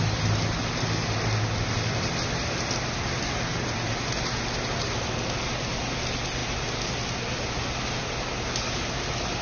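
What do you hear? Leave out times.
Stick-welding arc crackling and sputtering steadily as an electrode burns along a vertical joint.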